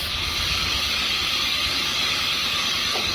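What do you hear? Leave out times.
Taiwanese-made vertical bandsaw mill running steadily, its band blade cutting lengthwise through a sonokeling (Indonesian rosewood) log.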